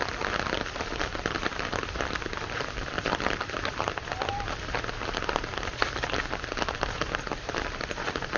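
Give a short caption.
Steady rain, with many close drops striking surfaces.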